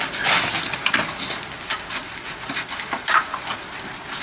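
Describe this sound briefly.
Scattered clicks, taps and knocks of a rusty steel motorcycle fuel tank being handled.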